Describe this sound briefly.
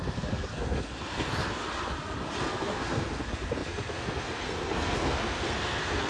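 C-5M Super Galaxy's four General Electric F138 turbofans in reverse thrust during the landing rollout.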